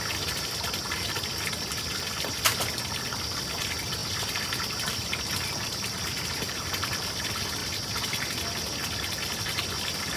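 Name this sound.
insects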